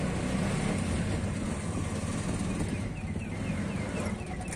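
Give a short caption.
Auto-rickshaw engine running steadily under way, with road noise, heard from inside the open passenger cabin.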